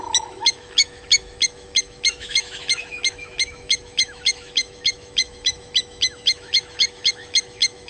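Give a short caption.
Wild animal calls.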